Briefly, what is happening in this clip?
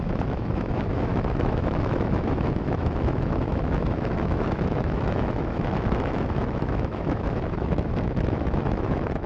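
Heavy, steady wind noise buffeting a GoPro microphone on a Harley-Davidson motorcycle riding at highway speed.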